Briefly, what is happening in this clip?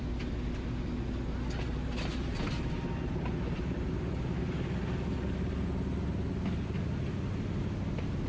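Pakistan Railways HBU20 diesel-electric locomotive running, heard from its cab: a steady engine drone with the train's running noise.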